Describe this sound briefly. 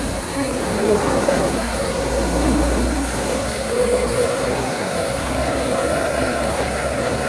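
EMC Finebrush brushing machine running with a steady motor hum.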